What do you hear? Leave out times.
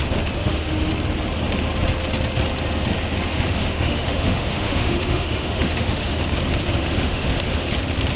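Steady noise of heavy rain hitting a moving car, with wet-road tyre noise and the engine's low hum, heard from inside the cabin.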